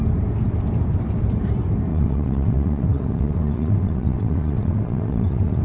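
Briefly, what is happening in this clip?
Steady low rumble of an airliner's engines and rushing air, heard from inside the passenger cabin during the descent to land.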